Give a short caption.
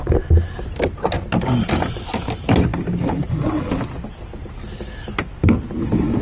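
Irregular clicks, clunks and knocks of boat hardware being handled: a hinged fiberglass hatch and fittings at the stern being opened and worked.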